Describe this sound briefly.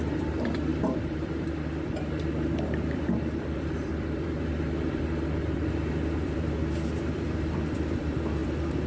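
Steady low droning hum of running machinery at the parked aircraft, several steady tones together.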